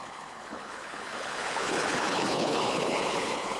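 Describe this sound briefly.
Small sea waves washing onto a rocky shore.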